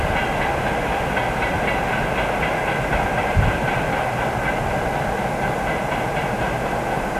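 A freight train of railway tank cars rolls away along the track, its wheels clicking over the rail joints in a steady rhythm, with a steady high tone running under it. One small thump about halfway through.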